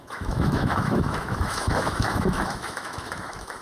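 Handling noise from a clip-on lavalier microphone being fiddled with and unclipped from a shirt: an irregular run of low knocks and rubbing.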